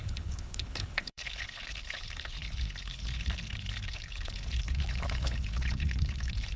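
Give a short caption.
Hot oil sizzling in a large wok as a shrimp fritter deep-fries, with many small pops and the clink of metal utensils against the pan and strainer. Wind rumbles on the microphone underneath.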